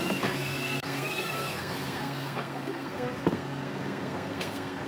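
Workshop power tool and machinery hum, with a tool's whine dipping sharply and recovering a couple of times in the first two seconds, then a few light knocks of wood being set on wood.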